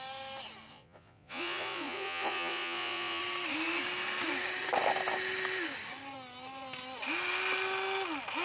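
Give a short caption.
Huina radio-controlled toy excavator's electric motors whining in many short runs as the arm and bucket move, each run rising in pitch as it starts and dropping as it stops.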